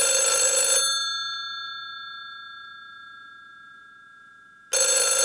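A telephone bell rings twice: a ring of about a second near the start, then a second ring near the end. Between the rings the bell's tone lingers and slowly fades.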